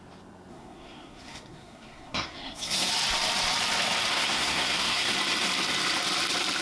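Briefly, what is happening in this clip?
Dandelion tea pouring from a stainless steel stock pot through a strainer into another pot.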